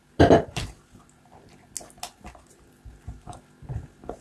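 A loud knock about half a second in, then soft taps and small wet, sticky sounds of a silicone spatula working thick chocolate ganache in a plastic jug.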